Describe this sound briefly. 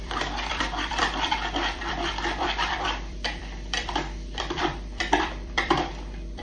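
Wire whisk stirring foaming cola and onion soup mix in a plastic measuring jug: irregular scraping and clicking of the wires against the jug's sides and bottom.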